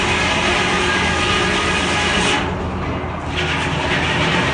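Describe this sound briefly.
Belt-driven sawmill saw, powered by a steam traction engine, cutting through a log with a loud steady rasping whine.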